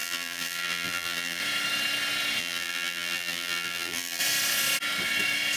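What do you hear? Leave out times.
Belt grinder running with a steady whine.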